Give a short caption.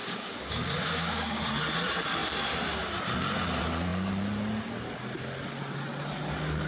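A Toyota Land Cruiser 60-series engine runs at high revs under load with its wheels spinning through mud and dirt, the tyres and flung dirt making a loud rushing noise.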